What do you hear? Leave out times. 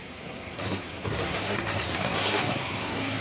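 Sustained electrical arc on high-voltage distribution equipment: a loud crackling buzz over a strong low mains hum.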